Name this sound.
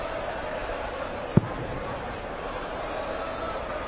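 dartboard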